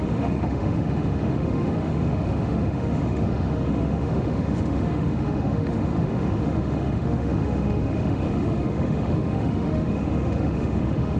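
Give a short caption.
Steady cabin noise of an Airbus A320-214 climbing after takeoff: the roar of its CFM56 turbofans and the airflow, heard from a seat over the wing.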